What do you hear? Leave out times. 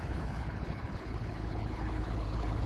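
Engines of tracked farm machines, rice-carrying crawlers and a Kubota crawler combine harvester, running steadily as they travel along a road.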